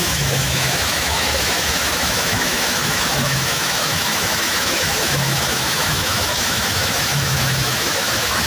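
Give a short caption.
Steady rush of falling water from the ride's artificial waterfalls.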